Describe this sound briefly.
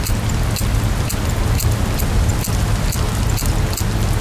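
Steady rain with a low rumble underneath.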